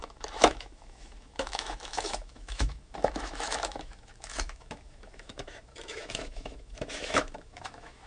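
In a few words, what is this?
packaging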